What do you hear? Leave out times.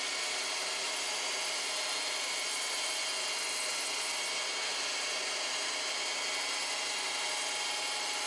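Lathe machining aluminium rod under flood coolant: the spindle and motor running steadily with coolant splashing over the work.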